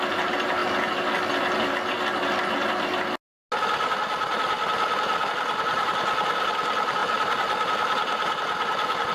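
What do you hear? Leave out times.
Metal lathe running, a cutting tool turning down a steel axle bar to form the wheel journal.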